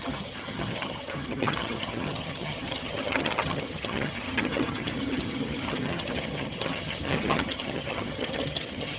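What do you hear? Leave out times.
Mountain bike rattling over rocky singletrack: tyres crunching on gravel and stones, with constant clicks and knocks from the bike jolting over rocks.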